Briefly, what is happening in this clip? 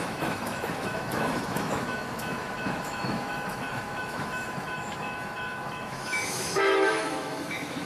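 Diesel locomotives rolling over a grade crossing, wheels clicking over the rail joints.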